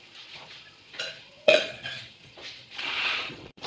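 A spoon knocking against an aluminium pot, twice in quick succession about a second in, as oil is spooned over meat and spices. A brief hiss follows near the end.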